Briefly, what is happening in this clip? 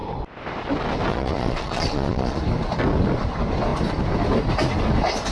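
Express train coaches running on the track, their wheels clicking over rail joints in irregular clusters above a steady rumble.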